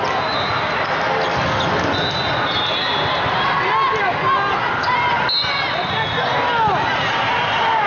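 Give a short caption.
Busy hubbub of a large hall full of volleyball courts: many overlapping voices and players' calls, with volleyballs being struck and bouncing off the floor again and again.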